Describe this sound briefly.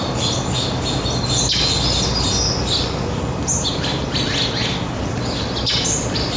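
Small songbirds chirping.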